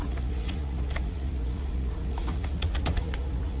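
Computer keyboard keys clicking in irregular, scattered strokes, with a steady low electrical hum underneath.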